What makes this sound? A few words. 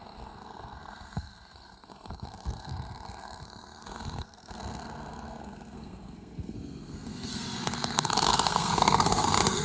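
RC airplane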